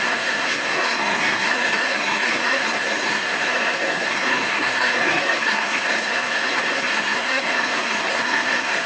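P-SB7 ghost box sweeping through radio frequencies, giving a steady hiss of static with no clear words in it.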